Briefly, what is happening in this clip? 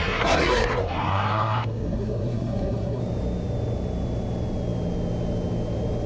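Piper Warrior II's four-cylinder Lycoming engine droning steadily inside the cockpit on approach to land.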